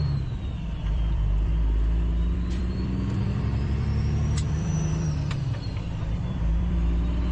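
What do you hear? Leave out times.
Cummins ISX diesel engine of a 2008 Kenworth W900L running under load as the truck drives, heard from inside the cab.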